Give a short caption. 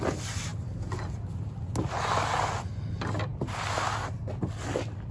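Hands brushing and scraping wood shavings and bark debris across a tabletop, with a few light clicks and knocks.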